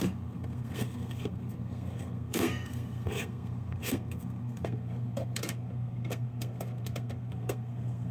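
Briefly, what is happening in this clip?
A hand screwdriver turning a screw in a sheet-metal computer case drive bay: many short metallic clicks and ticks.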